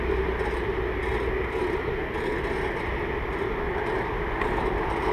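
Steady rolling noise of a bicycle ride on a paved cycle path, picked up by a GoPro mounted on the handlebars: an even rumble and hiss with a constant low hum.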